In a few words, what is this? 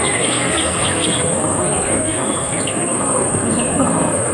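bird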